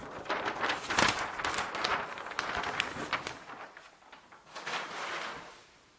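Large paper flip-chart sheets being turned over and handled: rustling paper for about four seconds, with a shorter rustle about four and a half seconds in.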